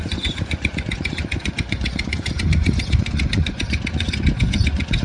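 Motorcycle engine idling steadily with a rapid, even putter, growing a little louder about two and a half seconds in.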